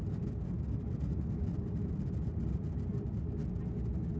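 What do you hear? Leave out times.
Cabin noise of a Lufthansa Airbus A330-300 just after landing.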